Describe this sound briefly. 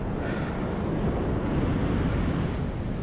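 Ocean surf washing up a sand beach, waves breaking and foam running over the wet sand, with wind buffeting the microphone.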